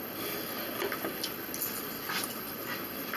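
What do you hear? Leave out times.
Metal fork tapping and scraping in a plastic takeout tray: scattered sharp clicks.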